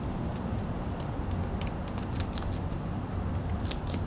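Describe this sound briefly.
Rabbit gnawing the dried willow twigs of its tent.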